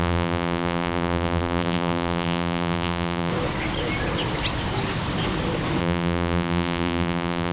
Wande Rd., Manzhou Township - Agricultural areas in mountain villages
Various bird calls, Agricultural areas in mountain villages, traffic sound
Zoom H2n MS+XY
2 April, ~15:00